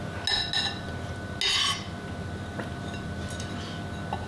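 Metal spoon clinking twice against a soup bowl about half a second in, the clinks ringing briefly, then a short noisier sound about a second later and a few faint ticks.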